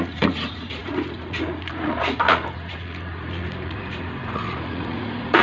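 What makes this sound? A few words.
ladle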